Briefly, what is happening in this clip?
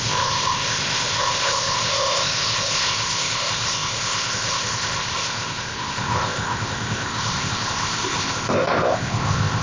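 Chickpeas sizzling as they fry in hot garlic oil in a stainless steel skillet.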